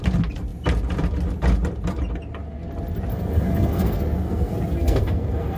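Kubota SVL95 compact track loader's diesel engine running steadily. Several sharp clanks and knocks come in the first two seconds and another near the end.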